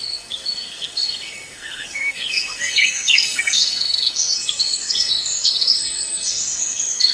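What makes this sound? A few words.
bird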